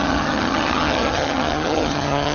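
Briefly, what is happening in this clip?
Drag-race cars launching and accelerating hard down the strip. The engine note climbs and drops back at each of several gear changes.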